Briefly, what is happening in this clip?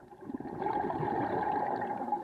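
A scuba diver breathing through a regulator, heard underwater.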